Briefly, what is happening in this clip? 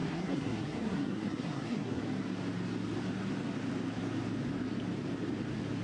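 Triple Mercury 350 hp outboard motors running at speed on a planing centre-console, a steady engine drone with hull spray and wind on the microphone.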